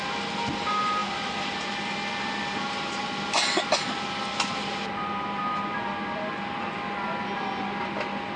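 Steady machinery hum with a constant whine running through it, and a few sharp knocks about three and a half seconds in.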